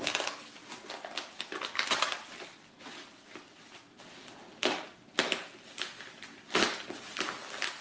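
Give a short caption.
Bubble wrap and plastic packaging crinkling and rustling in irregular bursts of crackles as a taped parcel is cut open and unwrapped by hand.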